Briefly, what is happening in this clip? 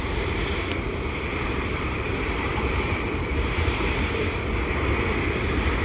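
Steady outdoor noise: a low rumble and an even hiss, with wind buffeting the microphone.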